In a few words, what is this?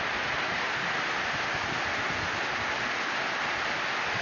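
rain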